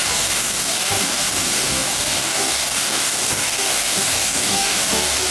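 Waterfall rushing steadily, an even hiss of falling water with no breaks.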